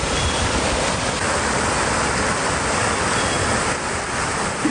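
Pool fountain jets pouring down and splashing into the pool: a steady, loud rush of falling water.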